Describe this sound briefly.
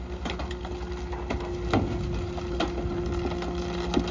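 Rear-loader garbage truck's hydraulic packer blade compacting trash in the hopper: cracking and splintering of the load over a steady drone from the engine and hydraulics.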